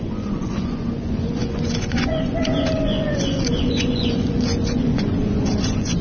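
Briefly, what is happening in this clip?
Knife blade scraping and clicking against a root tuber as its skin is peeled off, in a few sharp clicks. A rooster crows faintly, and a steady high insect whine runs behind.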